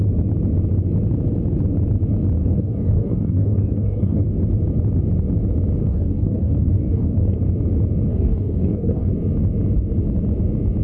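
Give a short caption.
Airbus A321-212's CFM56 turbofan engines spooling up to takeoff thrust.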